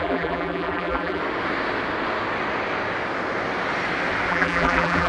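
Boeing 777-300ER's GE90 turbofan engines running at taxi thrust as the airliner rolls slowly past, a steady rushing noise that grows a little louder near the end.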